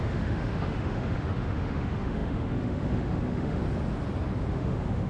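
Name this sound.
motorboat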